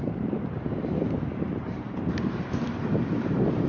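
Wind buffeting the camera microphone outdoors, a steady low rumble with no separate events.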